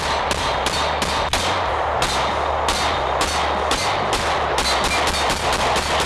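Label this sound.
pistol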